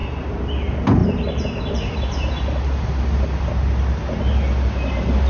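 A single sharp knock about a second in, from handling the surface cleaner at the tailgate, over a steady low rumble, with birds chirping repeatedly.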